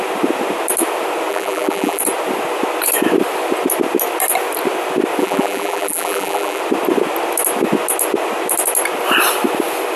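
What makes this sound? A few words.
computer mouse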